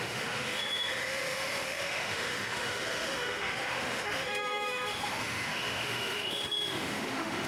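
Steady street traffic noise with a vehicle horn honking about three and a half to four and a half seconds in, held for about a second, and a few short high beeps or tones elsewhere.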